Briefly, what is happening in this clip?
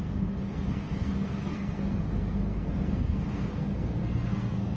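A MAN Lion's City city bus driving along, heard from inside the passenger cabin: a steady engine hum and road noise, with the lower engine tone shifting in pitch a few times.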